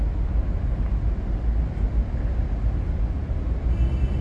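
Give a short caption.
Steady city road traffic from a multi-lane street: a continuous low rumble of passing cars and buses.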